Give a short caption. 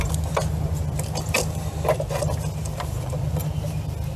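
Scattered faint clicks and taps of metal parts being handled as a motorcycle's rear brake master cylinder and its pushrod are worked loose by hand, over a steady low hum.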